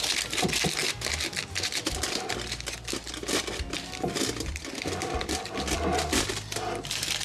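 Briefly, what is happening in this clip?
Aluminium foil crinkling and crackling in a dense run of small clicks as hands crimp and fold it tightly around the mouth of a clay tangia pot to seal it.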